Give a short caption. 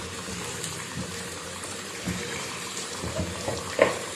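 Cornflour-coated chicken pieces sizzling in hot mustard oil in a kadhai.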